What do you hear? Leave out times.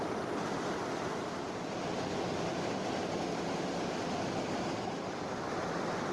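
Waterfall and river rapids rushing.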